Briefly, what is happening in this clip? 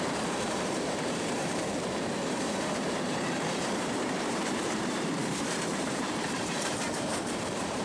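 Loaded tank cars of a freight train rolling past close by: a loud, steady noise of steel wheels on rail, with wheels clicking over the rail joints.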